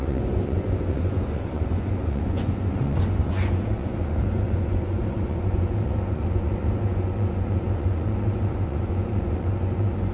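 A steady low mechanical hum with several steady tones above it. Two or three sharp clicks sound about two and a half to three and a half seconds in.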